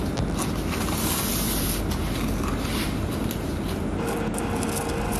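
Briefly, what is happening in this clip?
Soft rustling and tearing of corn husks as an ear of corn is husked by hand, the leaves pulled down and stripped off the cob.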